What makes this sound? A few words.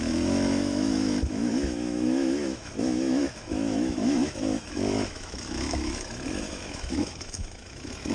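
dirt bike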